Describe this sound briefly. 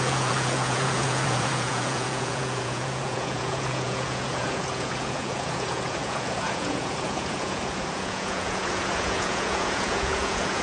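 Rushing water of a river or waterfall, a steady even hiss.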